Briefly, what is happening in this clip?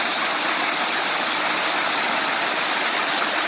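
Water tumbling and splashing over limestone rocks in a pond waterfall, a steady rush that aerates the water.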